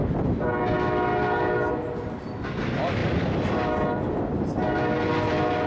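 Double-stack intermodal freight train rolling past, wheels clattering over the rail joints, while a multi-chime locomotive horn sounds three blasts: one about a second long, a shorter one, then a long one still held at the end.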